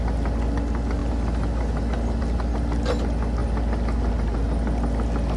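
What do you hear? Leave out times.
Steady heavy diesel-engine idling sound of the RC excavators: a deep low drone with fast light ticking.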